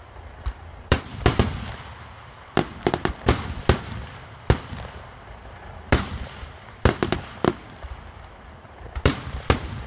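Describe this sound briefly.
Aerial firework shells bursting in quick succession.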